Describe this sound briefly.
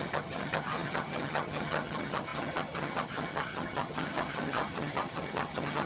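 Radiator circumferential seam welding machine running: a fast, regular train of clicks over a steady hiss.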